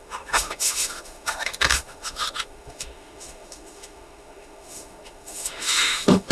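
Trading cards being handled and laid down on a tabletop: a few light taps and slides, then a short rustle about five and a half seconds in, followed by three sharp knocks in quick succession and a single knock near the end.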